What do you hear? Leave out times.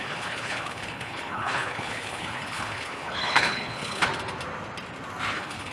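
Norfolk Southern double-stack intermodal train's container well cars rolling past: a steady noise of steel wheels on the rails with frequent clanks and clicks. A brief high squeal comes late on.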